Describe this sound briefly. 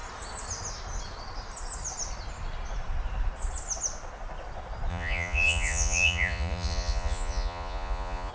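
Birds chirping and singing over the distant low rumble of a steam locomotive working hard with a passenger train.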